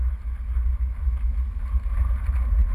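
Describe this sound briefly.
Four-wheel-drive off-road vehicle driving along a rough dirt track: a steady low rumble of engine and wind on the microphone.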